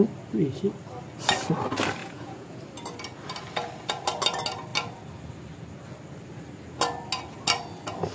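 Scattered metallic clinks and knocks of hand tools and loose metal parts being handled, coming in short clusters with pauses between.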